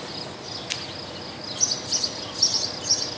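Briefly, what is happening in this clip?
Steady high insect buzz with birds chirping over it.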